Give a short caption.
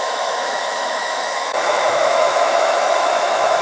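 Electric hair dryer running steadily, a rush of air with a faint motor whine, blowing on the freshly cut root of a desert rose to dry the wound.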